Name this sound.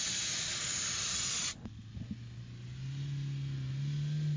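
car engine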